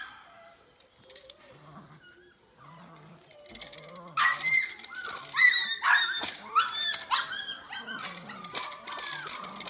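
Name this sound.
puppy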